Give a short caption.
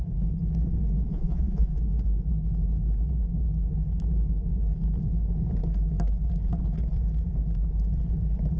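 Steady low rumble of a bicycle riding over a rough, gravelly road, heard through a camera mounted on the bike, with scattered small clicks and rattles.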